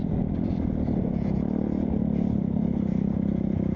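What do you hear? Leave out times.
2008 Kawasaki 250 dirt bike's engine running hard on a motocross track, its pitch rising and falling as the throttle is worked and gears change.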